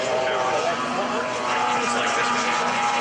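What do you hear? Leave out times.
Engine and propeller of a large radio-controlled scale Pitts Model 12 biplane flying aerobatics.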